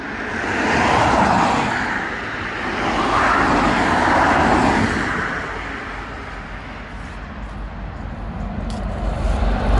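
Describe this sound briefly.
Road traffic passing close by: several vehicles sweep past one after another, each rising and fading.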